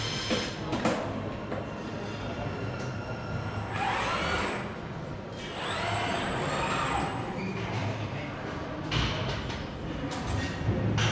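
Automated assembly line: an industrial robot arm's servo drives whine, rising and falling twice as the arm moves, over a steady machinery hum, with several short hissing bursts.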